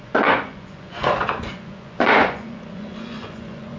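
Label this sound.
power tool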